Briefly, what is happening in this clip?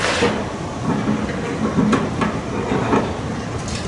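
Irregular clunks, clicks and light rattles of a part being handled and fitted against the sheet-metal casing of a gutted microwave oven.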